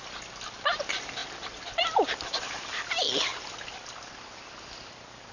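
Puppies vocalizing as they play-wrestle: a couple of short high yips about half a second in, then two louder cries that slide down in pitch around one and a half and two and a half seconds in.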